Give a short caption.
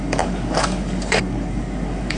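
Kitchen knife cutting the plastic casing of a tube of tofu and slicing the tofu on a wooden cutting board: scattered short scrapes and knocks.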